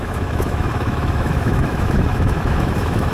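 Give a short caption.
Yamaha Serow trail bike's single-cylinder four-stroke engine running steadily as the motorcycle rides along, with wind noise on the microphone.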